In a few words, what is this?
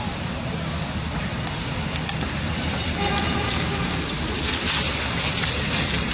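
wind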